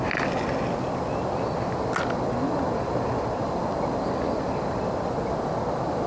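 A cast with a spinning rod and reel: a short noise under half a second in, then one sharp click about two seconds in as the reel's bail snaps shut, over a steady outdoor hiss.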